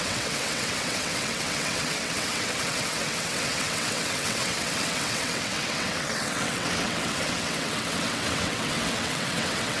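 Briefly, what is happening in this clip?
Waterfall at close range: white water pouring over a rock ledge, a loud, steady rush of water.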